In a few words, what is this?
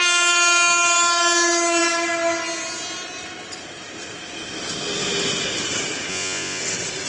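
freight train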